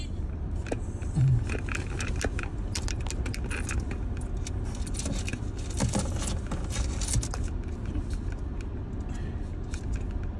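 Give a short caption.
Car driving over a bumpy sand track, heard from inside the cabin: a steady low rumble with frequent light clicks and jangling rattles as loose things in the car shake.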